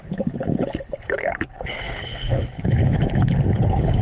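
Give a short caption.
Underwater scuba breathing.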